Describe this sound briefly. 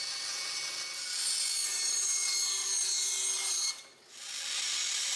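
Bandsaw cutting through a wooden board, a steady, loud sawing noise.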